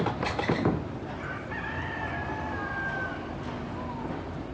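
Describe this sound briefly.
A fowl's crowing call.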